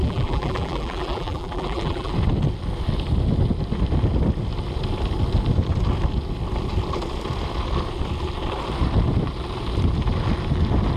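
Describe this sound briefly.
Loud wind buffeting on the microphone over the rumble and clatter of a mountain bike's knobby tyres and frame on a fast dirt-and-gravel descent.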